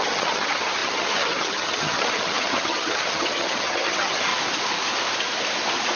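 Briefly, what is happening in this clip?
Steady rush of a waterfall: water streaming down from a rock overhang and splashing onto the rocks and shallow pool below, sounding much like heavy rain.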